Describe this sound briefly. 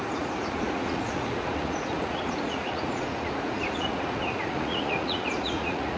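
Small birds chirping over a steady background hiss of outdoor ambience.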